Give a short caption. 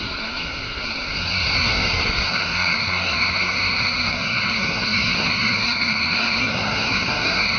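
Bandit Beast 3680 horizontal grinder running steadily under load as it chips logs into wood chips.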